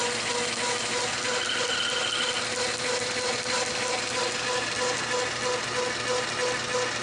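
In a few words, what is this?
lathe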